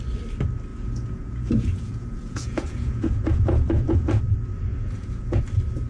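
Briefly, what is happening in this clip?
Silicone soap mold full of soap batter tapped down on a wooden tray to knock out air bubbles.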